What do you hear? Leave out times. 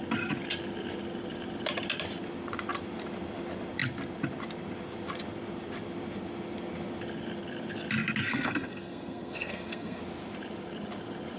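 A plastic IP camera being handled and turned over in the hands: a few sharp clicks and taps.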